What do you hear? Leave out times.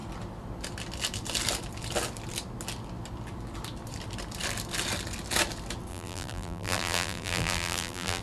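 Foil trading-card pack wrappers (Panini Prizm Baseball hobby packs) being torn open and crinkled, in a series of short, irregular rustling bursts.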